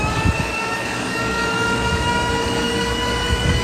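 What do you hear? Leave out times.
250 W Zipforce friction-drive e-bike motor spinning up under pedal assist, its roller driving the tyre of a bike on a stand.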